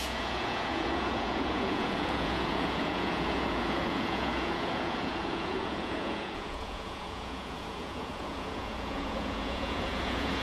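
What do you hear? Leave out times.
A train running at a station platform, a steady rumble of wheels and running gear.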